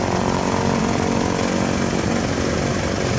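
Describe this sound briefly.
Isuzu Elf NMR light truck's diesel engine running steadily as the loaded truck drives slowly past.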